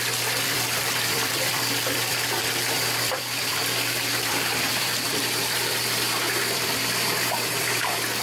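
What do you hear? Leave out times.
Water running steadily from a bathtub faucet into the tub, with a steady low hum underneath.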